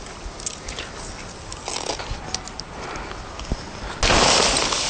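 Handling sounds from pitching a nylon dome tent: a few faint light clicks over near quiet, then about four seconds in a sudden steady rush of rustling noise.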